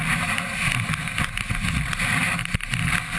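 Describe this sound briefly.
Skis running fast over groomed snow, heard through a camera mounted on the ski itself: a loud, steady rough rumble and hiss of the ski on the snow, with frequent small knocks from the surface.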